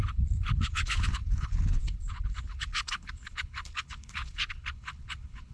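Rapid series of short, sharp chip calls from small birds at a seed feeder, several a second. Under them is a low wind rumble on the microphone, strongest in the first two seconds.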